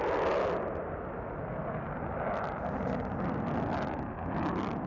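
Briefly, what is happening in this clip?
Jet noise from an F-35A Lightning II's single F135 turbofan as the fighter flies past. A swishing, phasing sweep runs through the noise during the first pass.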